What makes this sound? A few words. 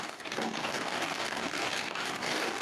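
packaging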